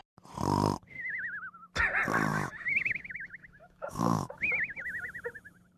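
A dozing dog snoring: a rasping snort about every two seconds, each followed by a high, wavering whistle through the nose that slides down in pitch.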